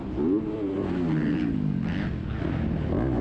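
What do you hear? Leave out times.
Onboard sound of a four-stroke motocross bike's engine under race throttle, its note rising and falling again and again as the rider opens and closes the throttle through corners and over jumps.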